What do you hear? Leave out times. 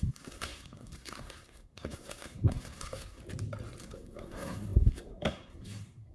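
Hands squishing, folding and stretching a large mass of soft slime mixed with foam beads: irregular wet squelches and short pops.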